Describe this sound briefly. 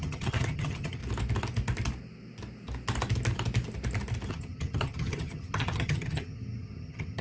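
Fast, continuous typing on a Varo V87 mechanical keyboard fitted with Varo Silent Brown silent tactile switches (48 g).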